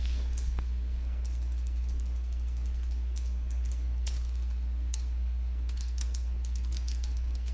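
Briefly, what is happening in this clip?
Typing on a computer keyboard: irregular runs of key clicks with short pauses between words, over a steady low electrical hum.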